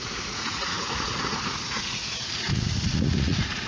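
Garden hose spray nozzle jetting water into sandy soil around a buried PVC pipe, a steady hiss of spray washing the sand away to expose the pipe. A brief low rumble comes in about three seconds in.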